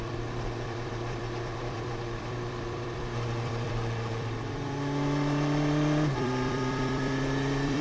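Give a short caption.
Suzuki GSX-S 1000 GT inline-four through a Yoshimura R77S slip-on exhaust, heard from the riding motorcycle.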